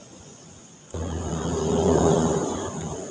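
A motor's steady low hum starts suddenly about half a second in, swells, then fades away.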